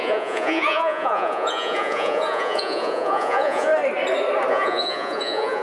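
Indoor football in an echoing sports hall: overlapping spectator and player voices, the ball being kicked and bouncing, and several brief high squeaks of shoes on the hall floor.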